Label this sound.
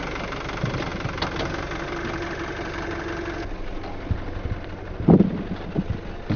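tractor engine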